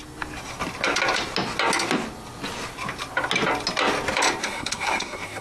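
Ratchet wrench clicking in two quick runs, about a second in and again about three and a half seconds in, as the nuts on an exhaust downpipe flange are backed off.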